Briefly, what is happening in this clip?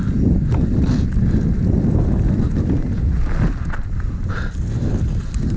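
Mountain bike riding fast down a dirt forest trail: a steady rumble of wind on the action camera's microphone and tyres on the ground, with scattered sharp clicks and knocks as the bike rattles over roots and bumps.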